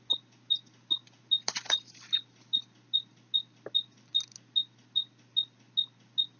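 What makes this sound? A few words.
chirp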